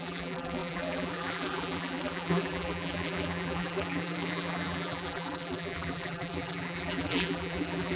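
Street traffic: vehicle engines and tyres running steadily, with one short knock about two seconds in; a heavy truck's engine grows louder near the end.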